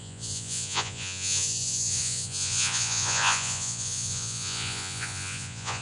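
Tall grass rustling as a person wades through it probing with electrofishing poles, with a few faint clicks and snaps and a low steady hum underneath.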